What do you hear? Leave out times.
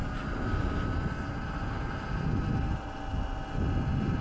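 Sur-Ron X electric dirt bike riding along, its motor giving a steady whine over heavy wind buffeting on the microphone.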